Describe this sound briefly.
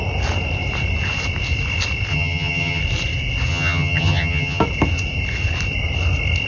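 Crickets trilling steadily in a night chorus.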